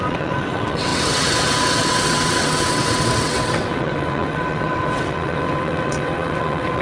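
Passenger train rolling slowly, heard from inside a carriage, with a thin steady squeal from the wheels. A loud hiss starts about half a second in and lasts about three seconds.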